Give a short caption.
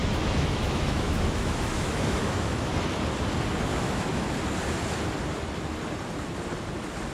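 Heavy swell breaking on a rocky shore.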